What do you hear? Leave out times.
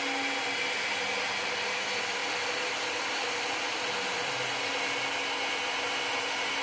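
CNC Tensilkut III milling machine running, its spindle and end mill cutting a wood composite blank into a tensile specimen: a steady whirring hiss, with fainter low tones that come and go and shift in pitch.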